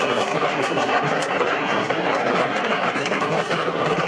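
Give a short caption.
Twin-engine F/A-18 fighter jet passing overhead, its engines making a loud, steady jet noise with a fine crackle running through it.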